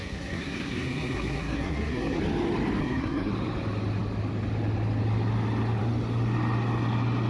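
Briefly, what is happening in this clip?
Road traffic at a wet road: vehicle engines running and tyres on the wet surface.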